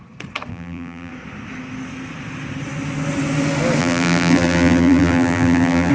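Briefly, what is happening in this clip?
A motor vehicle passing by.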